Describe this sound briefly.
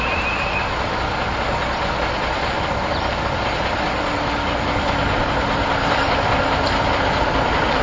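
Steady low engine noise from a diesel locomotive idling in the station yard.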